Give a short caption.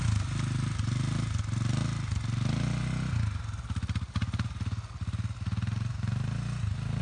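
Dirt bike engine revving hard.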